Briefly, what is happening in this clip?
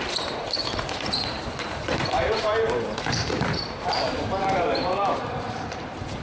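A futsal ball being kicked and bouncing on a hard court.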